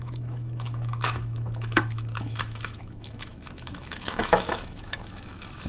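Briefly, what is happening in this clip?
Crisp giant fried puri (fuchka) shells cracking and crunching as several people bite into them and chew with their mouths full, in irregular crackly bursts.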